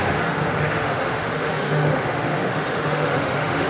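Steady background din of a large exhibition hall: a constant low rumble of ventilation and crowd noise with faint, indistinct distant voices.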